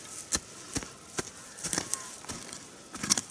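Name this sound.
hoe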